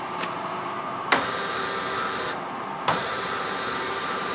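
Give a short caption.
Metal shaper cutting a metal block.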